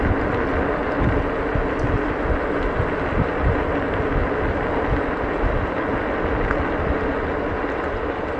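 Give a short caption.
Egret X electric scooter riding over gravel: steady tyre and rolling noise with irregular low rumbles and knocks from the rough surface.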